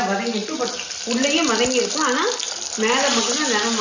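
Mostly a woman's voice talking, with short breaks about a second in and near three seconds, over a steady hiss of small white onions frying in oil in a pot.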